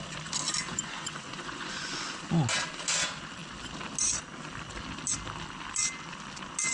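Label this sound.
cooking pot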